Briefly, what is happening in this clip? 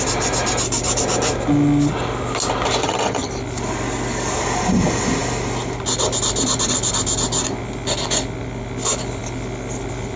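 Fine sanding stick rubbing over a grey plastic model-kit part in short, irregular scratchy strokes, smoothing down where the attachment points were. A few sharp clicks come through.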